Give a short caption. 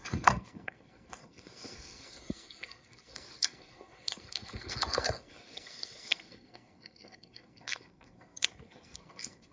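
A person biting and chewing a crusty sub sandwich with bacon and pepperoni close to the microphone.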